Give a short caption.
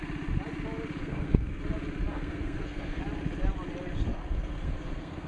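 A small engine running steadily.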